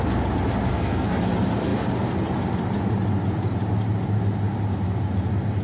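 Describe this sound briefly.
1957 Ford Thunderbird's Y-block V8 heard from inside the open cabin on the road, running steadily at low speed.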